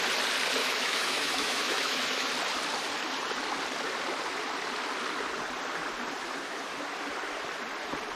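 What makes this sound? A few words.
stream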